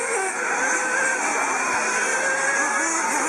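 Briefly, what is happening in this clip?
Several 1/8-scale RC off-road buggies racing together, their small engines making many overlapping notes that rise and fall as they accelerate and slow through the turns.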